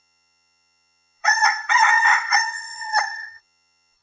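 A rooster crowing once, a cock-a-doodle-doo of a few short syllables ending in a long held note.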